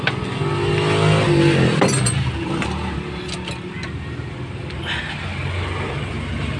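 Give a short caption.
An engine running steadily with a low hum.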